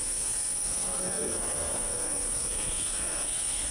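Marker pen writing on a whiteboard, two soft scratchy strokes about three seconds in, over a steady high-pitched hiss.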